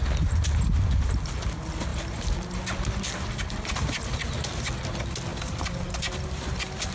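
A horse loping on arena sand: its hoofbeats come as an uneven run of soft thuds and light clicks over a low steady rumble.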